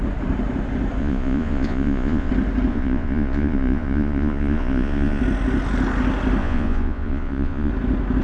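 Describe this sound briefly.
Kawasaki Z800's inline-four engine running as the motorcycle is ridden at low speed.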